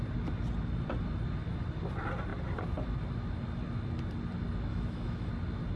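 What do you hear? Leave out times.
Plastic Hot Wheels track pieces being handled: scattered clicks and clatters, a few of them sharp, over a steady low hum.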